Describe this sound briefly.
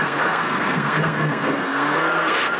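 The 1.6-litre four-cylinder engine of a Ford Fiesta R2 rally car, heard from inside the cabin as it is driven hard.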